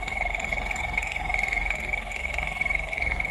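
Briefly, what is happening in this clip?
End mill cutting Uddeholm Sleipner tool steel on a small home-built manual mill, its 500 W motor turning at low speed under load: a steady high whine with a fine even pulsing.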